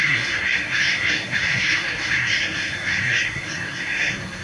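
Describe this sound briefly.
Many birds calling together in a dense, continuous chorus of overlapping calls.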